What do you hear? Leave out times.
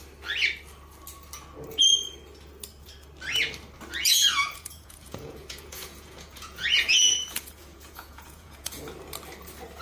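Senegal parrot chewing and cracking thin wooden sticks with its beak.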